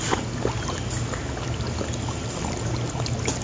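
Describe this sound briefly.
A dog swimming in a pool, with soft water sloshing and trickling and a few brief splashes, over a steady low hum.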